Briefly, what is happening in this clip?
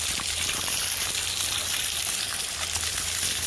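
Splash pad ground jets spraying water that patters down onto the wet paving in a steady hiss.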